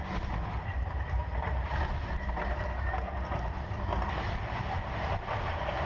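Deep, steady rumble of a staged volcano eruption, with the rush of its gas-fired flames.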